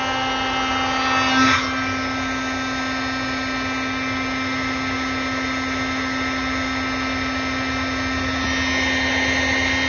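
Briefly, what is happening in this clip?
Electric heat gun running steadily, shrinking heat-shrink butt connectors on wiring.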